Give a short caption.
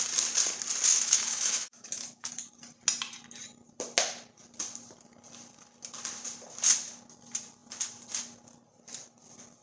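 Paper crinkling and rustling under a raw lamb shoulder as the meat is lifted and turned over on it.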